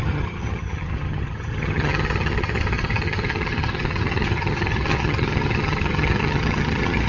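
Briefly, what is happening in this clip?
IMT 533 tractor's three-cylinder diesel engine running steadily.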